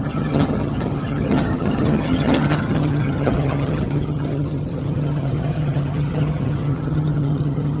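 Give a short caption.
International 37 small square baler running behind a Farmall 400 tractor.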